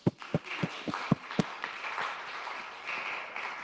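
Audience applauding: a few separate claps at first, quickly filling out into steady applause.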